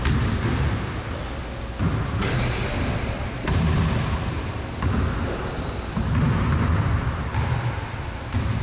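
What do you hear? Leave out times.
A basketball dribbled and bounced on a hard court: sharp thuds at uneven intervals, over a steady low rumble.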